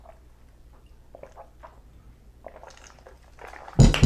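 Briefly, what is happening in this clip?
Sipping a drink through a straw from a plastic tumbler: faint mouth noises.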